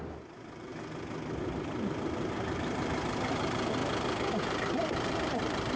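A vehicle engine idling amid steady outdoor street noise, with faint voices in the background.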